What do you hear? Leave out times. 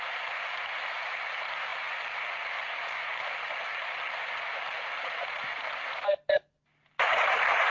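Steady hiss of noise over a live-stream audio feed.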